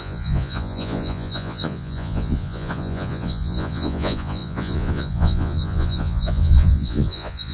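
A bird calling in rapid runs of short, high, falling chirps, about four or five a second, at the start and again near the end. Underneath is a steady low rumble with faint scattered clicks.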